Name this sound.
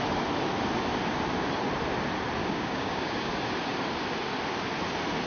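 ocean waves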